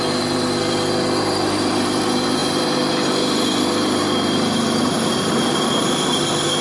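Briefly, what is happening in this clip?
Bench grinder running steadily while a square-thread lathe tool bit is ground against its abrasive wheel, motor hum under the hiss of steel on the stone.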